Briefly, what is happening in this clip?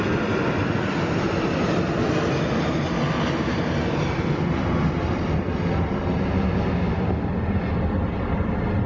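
Boeing 777-200ER jet engines at high thrust as the airliner climbs away overhead on a missed approach. A loud, steady jet roar whose tones slowly fall in pitch.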